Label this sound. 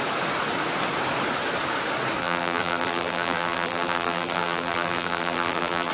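stream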